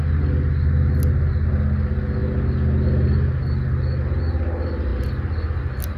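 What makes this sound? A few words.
motor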